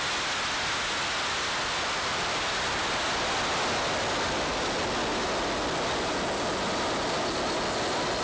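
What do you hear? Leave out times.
Small RC turbojet engine burning biodiesel, running at full throttle.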